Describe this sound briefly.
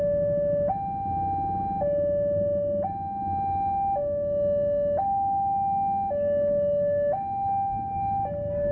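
Railway level-crossing warning alarm sounding its two-tone hi-lo signal.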